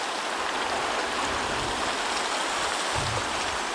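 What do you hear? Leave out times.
Steady, even wash of gentle sea surf on a rocky shore.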